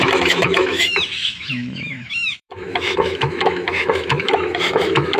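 Comet 5 HP single-cylinder diesel engine running with a regular knocking beat. About half a second in, its sound falls away and cuts off; then it is heard again with a steady knock. The engine is stalling after it starts, which the mechanic puts down to air trapped in the fuel injection pump.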